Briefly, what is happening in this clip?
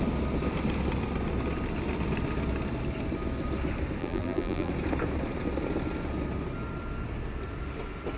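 Caterpillar crawler dozer's diesel engine running under load, with the clatter of its tracks as the blade pushes broken asphalt and soil.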